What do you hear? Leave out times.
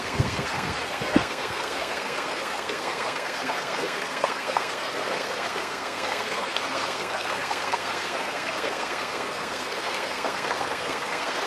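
A shallow creek's water running steadily over stones, a continuous babbling rush.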